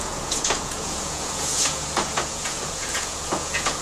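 Metal garlic press working a garlic clove: a scattered run of sharp metallic clicks and snaps as the handles are squeezed and the clove is crushed, over a steady hiss.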